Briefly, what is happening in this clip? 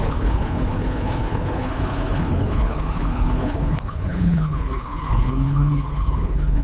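BMW E36 325i's 2.5-litre straight-six engine heard from inside the cabin while drifting.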